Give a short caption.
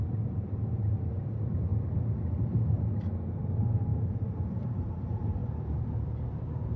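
Car road and engine noise heard inside the cabin while driving. A low rumble gets steadily louder and an engine tone slowly climbs in pitch as the car picks up speed.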